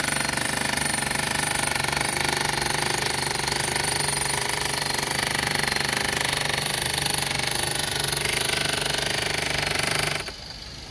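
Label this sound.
power tool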